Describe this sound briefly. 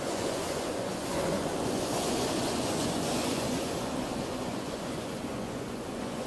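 Ocean surf: waves washing steadily onto a beach.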